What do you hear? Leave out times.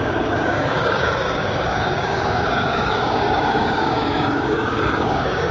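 Hose-fed gas torch burning with a steady roar of flame.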